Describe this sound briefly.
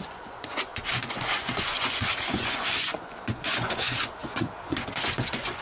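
Puppies' claws scrabbling and scratching on a plastic-covered board as they tug at a hare carcass, with the fur scraping across the sheet as it is dragged.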